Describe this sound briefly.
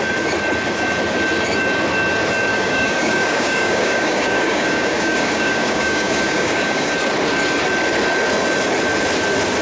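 Diesel freight locomotive horn sounding a long blast, a short one and another long one as the train nears and passes, the last blast dropping in pitch as the locomotives go by. After it comes the steady rumble and clickety-clack of freight cars rolling past on the rails.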